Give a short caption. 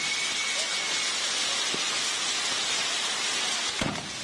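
Maltese ground firework set piece burning: a loud, continuous hiss and crackle of spraying sparks.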